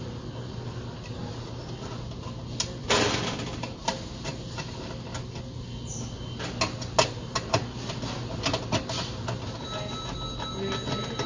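Light irregular clicks and ticks of a screwdriver driving screws to fasten a metal probe manifold plate into the ceiling of an Alto-Shaam oven cavity. A brief louder burst of noise comes about three seconds in, over a steady low hum.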